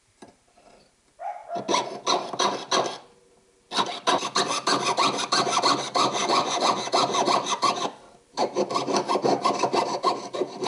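Jeweller's saw cutting through sheet silver on a wooden bench pin: rapid rasping back-and-forth strokes, starting about one and a half seconds in and coming in three runs with short pauses between, the longest in the middle.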